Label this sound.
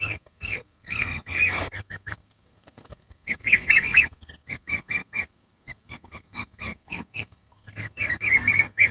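bird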